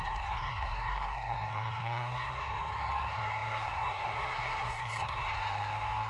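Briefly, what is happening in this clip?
Ducati ST4s V-twin engine running under way, with wind rushing over the low-mounted microphone.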